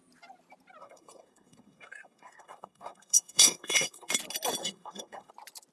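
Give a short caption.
Light metal clinks and scrapes of a steel angle-iron piece being handled and set against a rusty steel plate.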